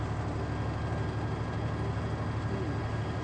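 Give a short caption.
Semi truck's diesel engine running steadily under way, heard from inside the cab as a constant low drone.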